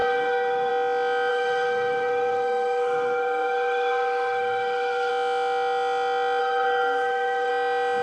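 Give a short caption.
Decot Red Arrow Model 12 mechanical outdoor warning siren sounding its steady alert signal during a test: a loud, held tone made of several pitches at once, with no rise or fall in pitch.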